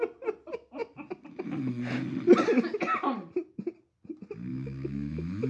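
A man snoring loudly in his sleep: rough, rattling snores, a brief pause about three and a half seconds in, then a deeper droning snore.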